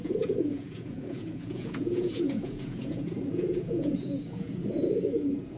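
Domestic pigeons cooing over and over, one low rolling coo phrase after another.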